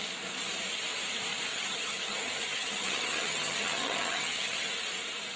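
Emergency safety shower pouring a heavy stream of water down onto a person, a steady rush that starts easing off near the end.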